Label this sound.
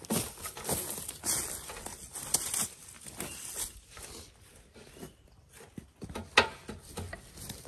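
footsteps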